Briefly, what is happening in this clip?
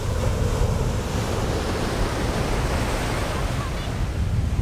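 Ocean surf breaking and washing up the sand at the water's edge: a steady, loud rushing.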